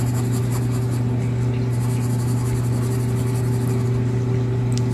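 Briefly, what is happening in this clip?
No. 2 graphite pencil scratching across sketch paper in shading strokes, over a steady low hum.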